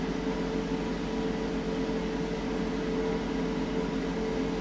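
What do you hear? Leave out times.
A steady machine hum with several fixed tones over a low mains hum, unchanging throughout.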